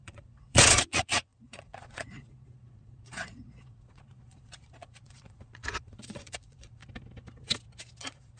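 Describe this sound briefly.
Metal hand tools clicking, knocking and scraping on a car's rear lower shock mounting bolt.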